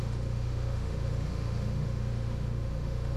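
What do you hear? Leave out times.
Boat outboard motor running steadily.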